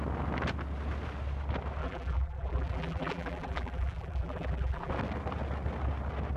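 Strong wind buffeting the microphone aboard a landing craft in rough seas, coming in repeated gusts, with the rush of breaking waves and a steady low drone underneath.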